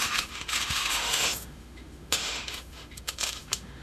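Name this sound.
packaging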